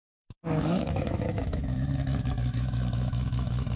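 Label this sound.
car engine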